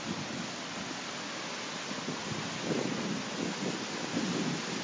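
Bridal Veil Falls pouring over in spring flood: a steady, dense rush of falling water. An uneven low rumble swells in from about three seconds in.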